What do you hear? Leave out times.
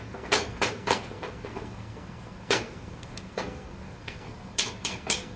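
Brass fittings and hose couplings of a refrigerant manifold gauge set clicking and knocking as they are handled and fitted together by hand: a string of irregular sharp clicks over a low steady hum.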